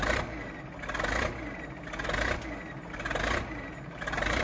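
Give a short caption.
Case four-wheel-drive tractor's diesel engine running with the hood up.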